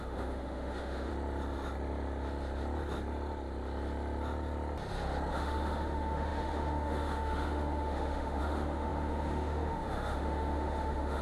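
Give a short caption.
Motorcycle engine running while riding a trail.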